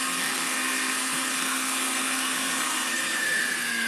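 Electric meat grinder running steadily with a hum and whine as it minces raw chicken breast. About three seconds in its pitch drops slightly as the meat is pressed down the feed tube with the pusher and the motor takes the load.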